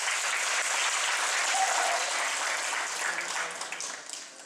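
Audience applauding, strong for about four seconds and then fading out.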